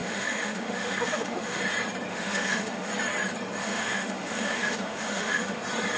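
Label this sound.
lathe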